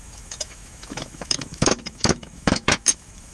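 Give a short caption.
Metal parts, bolts and hand tools clinking and knocking on a steel workbench as a Midland truck air compressor is unbolted and taken apart, in scattered irregular clicks with a few louder clusters, alongside short bursts of a cordless power tool.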